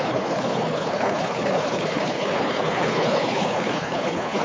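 Steady harbour ambience: harbour water washing against the seawall, with a faint low hum of boat engines.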